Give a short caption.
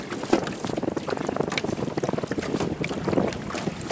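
Lake water lapping against a small boat's hull.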